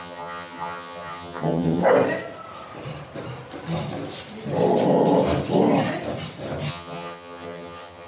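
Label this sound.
dog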